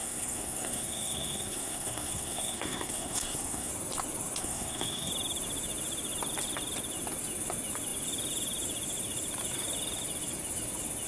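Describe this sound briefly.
Night insect chorus.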